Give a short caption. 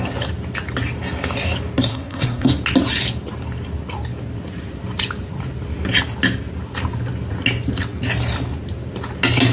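Fork and knife clinking and scraping on a stainless steel plate in many irregular strokes, with close-up chewing of the food between them.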